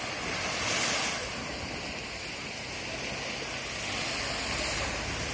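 Small sea waves washing onto a sandy beach, a steady hiss of surf that swells about a second in as one wave breaks. Wind rumble on the microphone grows near the end.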